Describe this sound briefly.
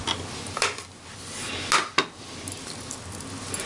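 Plastic stamping tools and an ink pad case being handled on a desk.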